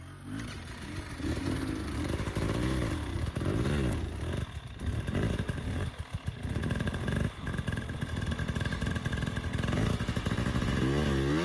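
KTM enduro motorcycle engine revving up and down in repeated bursts under load as the bike climbs a steep, root-covered forest slope, with the loudest, rising-and-falling revs near the end.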